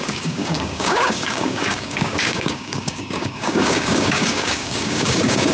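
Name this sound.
zipper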